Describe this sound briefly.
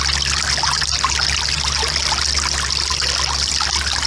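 Steady running-water sound like a trickling stream, an even crackling rush with faint low tones underneath.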